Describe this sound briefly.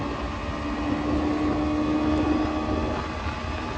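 Bajaj Pulsar NS125's 125 cc single-cylinder engine running at a steady speed while the bike is ridden along a road, with wind and road noise over it.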